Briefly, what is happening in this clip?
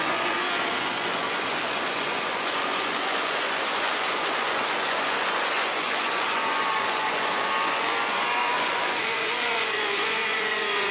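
BMW S1000RR's inline-four engine at speed on track, with wind rush.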